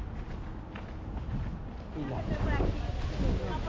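Wind buffeting the microphone, a steady low rumble, with faint voices coming in about halfway through.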